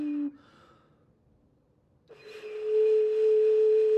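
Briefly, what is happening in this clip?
Clay xun (Chinese vessel flute) being blown.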